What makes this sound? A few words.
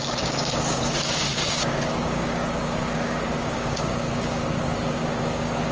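car engine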